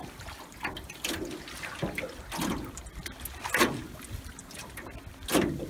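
Choppy lake water slapping and splashing against a canoe's hull in irregular strokes, the strongest about three and a half and five and a half seconds in, over a low rumble.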